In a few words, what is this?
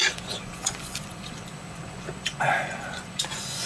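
utensils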